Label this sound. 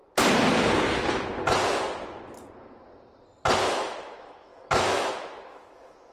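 gunshot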